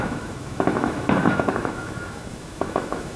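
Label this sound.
fireworks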